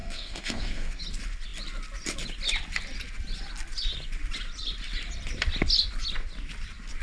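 Birds chirping: short high calls repeating about every second, over scattered footsteps on dry packed dirt and a low steady rumble.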